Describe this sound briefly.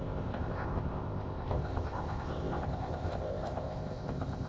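Motorcycle engine running with a steady, regular throb.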